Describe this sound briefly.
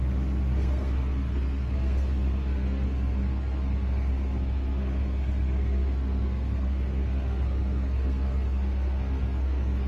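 Steady low machine hum, like a fan or small motor running continuously.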